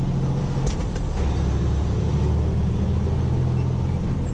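Semi truck driving, heard from inside the cab: a steady low engine drone with road noise.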